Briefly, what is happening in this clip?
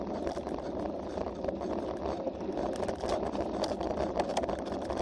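Mountain bike rolling fast over a dirt road, heard from a camera mounted on the bike.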